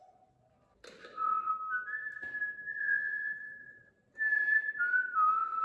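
A person whistling a short tune in two phrases, stepping up and down between a few notes. A faint click comes about two seconds in.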